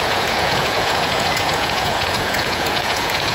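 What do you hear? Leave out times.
Model railway coaches rolling past on the track: a faint, even hiss with scattered light clicks from the wheels.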